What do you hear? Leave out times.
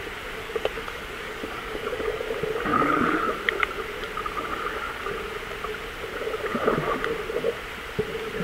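Muffled sloshing and gurgling of shallow sea water, picked up by a camera just under the surface. It comes in uneven swells with a few short knocks.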